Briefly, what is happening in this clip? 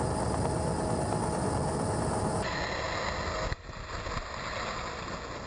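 Helicopter engine and rotor running steadily and loudly, heard from the open cabin door with wind rushing past.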